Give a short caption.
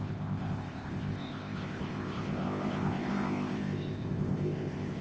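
Steady outdoor background noise.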